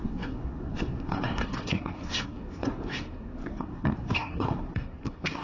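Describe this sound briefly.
Tennis rally on a hard court: a string of sharp pops as rackets strike the ball and the ball bounces, some loud and close, some fainter from the far end, with shoes scuffing on the court.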